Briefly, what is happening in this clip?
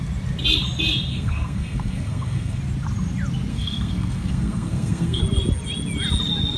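Birds calling outdoors: several short, high, thin calls and chirps, over a steady low rumble.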